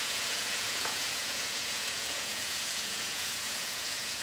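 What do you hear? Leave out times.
Oysters and scrambled egg frying in oil in a nonstick wok: a steady sizzle as they are stirred with a spatula.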